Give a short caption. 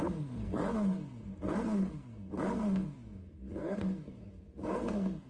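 Suzuki Hayabusa Gen3's 1340 cc inline-four, breathing through a newly fitted SC-Project aftermarket exhaust, revved in about eight quick throttle blips. Each blip rises sharply and falls back toward idle.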